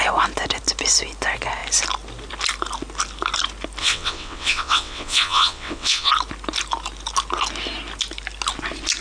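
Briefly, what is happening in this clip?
Close-miked gum chewing.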